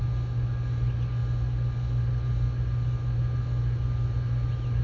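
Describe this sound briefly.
A steady low hum.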